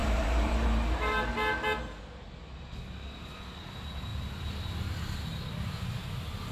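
A passing motor vehicle's low engine rumble, with its horn tooting a few short beeps about a second in. The rumble then drops away to a quieter steady background.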